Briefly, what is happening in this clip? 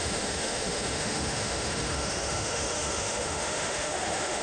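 Helicopter turbine engines and rotor running steadily, a dense rushing noise with a thin high whine.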